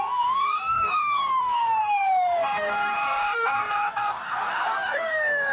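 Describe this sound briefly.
Several emergency-vehicle sirens sounding at once, loud and overlapping.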